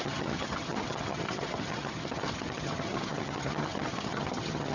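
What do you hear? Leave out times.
Steady rain falling on leaves and a wooden deck, with many close drops heard as separate ticks.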